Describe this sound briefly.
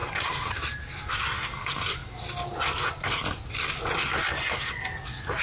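Pages of a paperback book being turned and riffled by hand, with soft dry paper rustles and flaps in irregular spells.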